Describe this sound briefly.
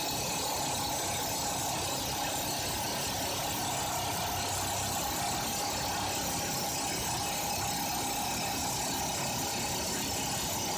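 FINE Breaker EX-Drill 300 excavator-mounted hydraulic rock drill hammering rapidly and steadily as it bores down into rock.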